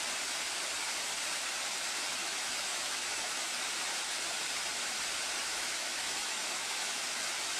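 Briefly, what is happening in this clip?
Water from a garden waterfall pouring down a cascade of stone steps into a pond: a steady, even rush of splashing water.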